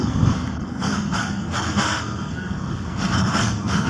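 Running noise of a train heard from on board: a steady low rumble of wheels on track and the train's engine, with some lighter rattles in the middle.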